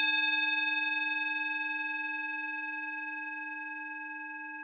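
A singing bowl struck once, ringing with a low tone and several higher overtones and fading slowly.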